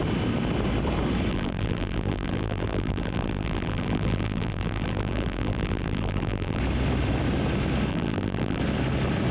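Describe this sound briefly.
Motorcycle at road speed: the engine running under a steady rush of wind over the microphone, heaviest in the low end.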